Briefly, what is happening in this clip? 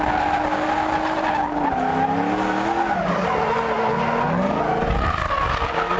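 Drift car engine revving hard, its pitch rising and falling again and again through the slides, with tyres squealing and skidding, heard from inside the car's cabin.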